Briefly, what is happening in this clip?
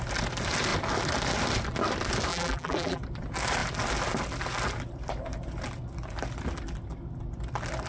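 Crinkling and rustling of sheet material being handled during work on a stove flue pipe. Scattered clicks run through it.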